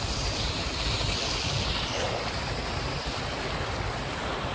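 Steady rushing noise of moving floodwater, picked up on a phone microphone.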